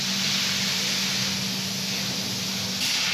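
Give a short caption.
Fiberglass spray-up equipment running: a steady rush of compressed air over a constant low hum.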